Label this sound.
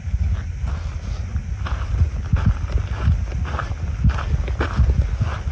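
footsteps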